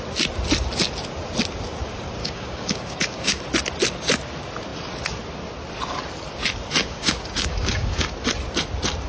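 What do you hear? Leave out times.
Knife blade scraping the scales off a red drum: a fast run of short scraping clicks as the scales flick loose.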